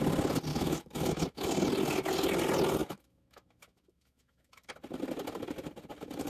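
Japanese pull saw sawing through cedar strips in quick strokes, trimming them flush near a kayak's stem. It stops about two and a half seconds in, and after a short pause a small block plane shaves the cedar strip edges at the stem in rapid scraping strokes.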